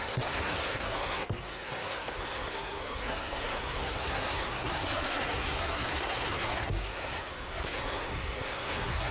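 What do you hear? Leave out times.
Whitewater rushing and churning around a kayak running a rapid, a steady wash of noise with irregular sharp knocks of water slapping the hull or paddle strokes.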